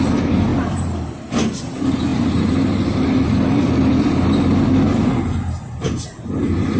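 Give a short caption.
Cummins ISF3.8 four-cylinder diesel of a PAZ 4234 bus, heard from inside the cabin, pulling away under load.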